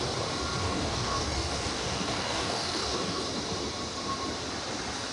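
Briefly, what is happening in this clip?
A train crossing a railway viaduct overhead, a steady rumble.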